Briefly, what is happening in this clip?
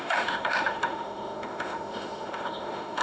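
The screw that holds the receiver of a Hall flintlock breech-loading rifle being turned out by hand: faint, scattered small metal clicks and scrapes.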